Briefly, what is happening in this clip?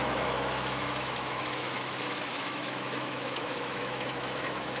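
Challenger rubber-tracked tractor's diesel engine running steadily under load while it pulls a disc cultivator through soil.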